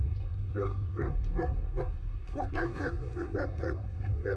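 A dog barking about ten times in quick succession, starting about a second in, over a low steady rumble.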